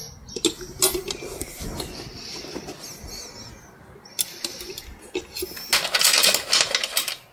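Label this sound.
clicks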